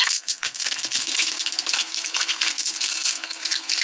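Plastic food containers being handled on a wooden counter while a snap-lock lid is clicked shut: a quick run of sharp clicks in the first second, then lighter clicking and rattling.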